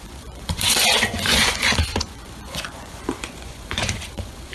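Rustling and a few light clicks of hands handling tools and small objects on a cardboard-covered workbench, loudest about half a second in.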